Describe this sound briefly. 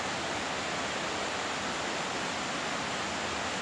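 Rain falling steadily, an even hiss that holds without letup.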